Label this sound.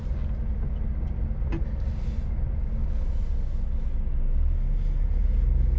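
truck engine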